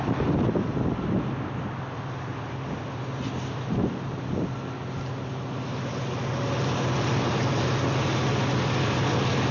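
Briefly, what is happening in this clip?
Diesel freight locomotives running as a train approaches, with a steady low engine drone.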